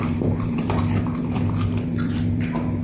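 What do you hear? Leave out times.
Australian shepherd dogs crunching and chewing pieces of raw carrot.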